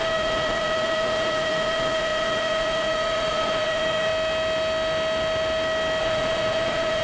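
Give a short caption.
An RC F-15 jet's electric ducted fan running at a steady speed, heard through the plane's onboard camera: a constant high whine over a rushing hiss that does not change in pitch.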